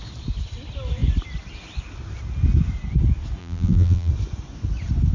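Soft, muffled hoof thuds of a young pony walking on a rubber-chip arena surface, irregular and louder from about two and a half seconds in.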